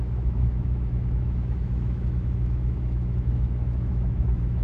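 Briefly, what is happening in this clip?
A 2006 VW Beetle's diesel engine driving, heard from inside the car, with a steady low hum.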